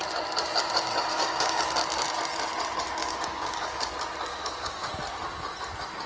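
Radio-controlled scale model Cat 963B track loader driving with a loaded bucket: a steady motor and gearbox whine over the busy clatter of its tracks.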